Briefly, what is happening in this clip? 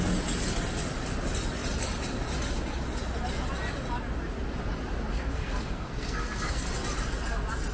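City street sound at a busy intersection: road traffic of cars and trucks passing and idling, with the voices of people waiting nearby.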